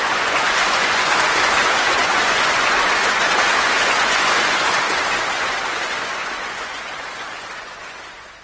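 Studio audience applauding at the end of a sitcom scene, steady at first, then dying away over the last few seconds.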